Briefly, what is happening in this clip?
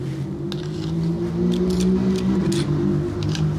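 Spoon scraping and tapping against crisp fried masa cups as guacamole is spooned in, giving scattered small crackles and clicks.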